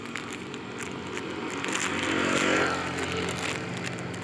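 A motor vehicle passing on the road, its engine and tyre noise swelling to a peak a little past halfway and then fading, over a steady engine hum.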